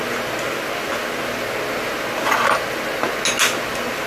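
A few faint small clicks in the second half as an axle nut is threaded onto a skateboard truck axle by hand, over steady low room hiss.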